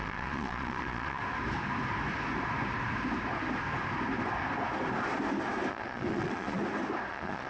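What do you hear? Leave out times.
Moving train heard from its front cab: a steady running noise with a high, steady whine.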